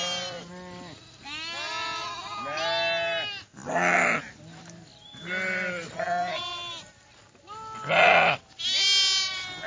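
A flock of sheep and lambs bleating, many calls overlapping one after another, some high-pitched and some lower. Two louder, harsh sounds stand out, about four and eight seconds in.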